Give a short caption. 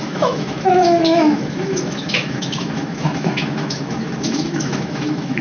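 A toddler's wordless vocal sounds.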